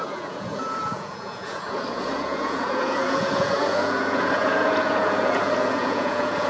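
Heavy machinery with a reversing alarm that beeps twice, then stops; the diesel engine of a wheel loader then revs up under load as the loader pushes its bucket into a dirt pile.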